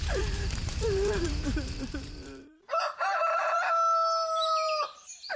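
A rooster crowing: a few quick notes from about three seconds in, then one long held note lasting about two seconds. Before it, wavering pitched cries sound over a low rumble that cuts off suddenly.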